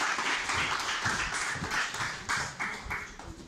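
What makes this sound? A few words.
applause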